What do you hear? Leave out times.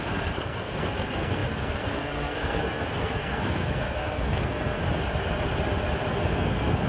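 Strong wind rushing and buffeting the microphone.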